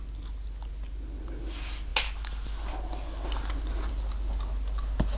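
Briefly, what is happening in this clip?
Close-up chewing of candy-coated chocolate M&M's with a soft brownie centre: a few sharp crunches as the sugar shells crack.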